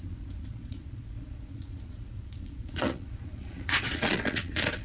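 Small plastic Lego pieces clicking as they are handled and pressed together: faint scattered clicks, one sharp click about three seconds in, then a run of small clicks shortly after.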